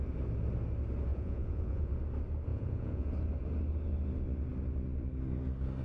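Motorcycle engine running while riding along a road, mixed with road and wind noise. The engine note settles into a steadier hum in the second half.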